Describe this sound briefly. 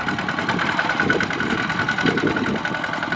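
Single-cylinder diesel engine of a two-wheel walking tractor running steadily under load, a rapid even chugging, as its mud-caked lugged wheels churn through deep mud.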